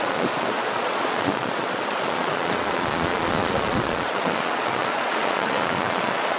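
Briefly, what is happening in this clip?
Water rushing and splashing steadily over the low steps of a fish ladder, a continuous loud rush that shifts slightly in tone a few times.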